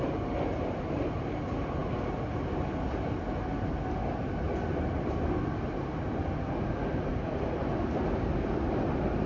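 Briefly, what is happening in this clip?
Running noise heard inside a Yokohama Municipal Subway 3000R-series car with Mitsubishi IGBT-VVVF drive, travelling at speed: a steady rolling rumble of wheels on rail.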